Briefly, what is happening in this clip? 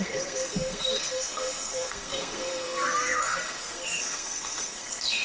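Tropical forest ambience.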